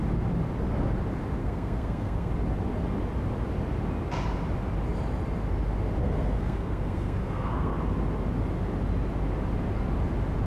Ascolto il tuo cuore, città, I listen to your heart, city. Several chapters **SCROLL DOWN FOR ALL RECORDINGS** - Sunny Sunday without students and swallows voices in the time of COVID19 Soundscape
"Sunny Sunday without students and swallows voices in the time of COVID19" Soundscape
Chapter CXVII of Ascolto il tuo cuore, città, I listen to your heart, city.
Sunday, July 12th 2020. Fixed position on an internal terrace at San Salvario district Turin, one hundred-three days after (but day forty-nine of Phase II and day thirty-six of Phase IIB and day thirty of Phase IIC and day 7th of Phase III) of emergency disposition due to the epidemic of COVID19.
Start at 6:51 p.m. end at 7:51 p.m. duration of recording 01:00:00.
Compare: same position, same kind of recording and similar “sunset time”:
n. 50, Sunday April 19th: recording at 5:15 p.m and sunset at 8:18 p.m.
n. 100, Sunday June 7th: recording at 6:34 p.m and sunset at 9:12 p.m.
n. 110, Sunday June 21st: recording at 6:42 p.m and sunset at 9:20 p.m.
n. 117, Sunday July 12th: recording at 6:50 p.m and sunset at 9:18 p.m.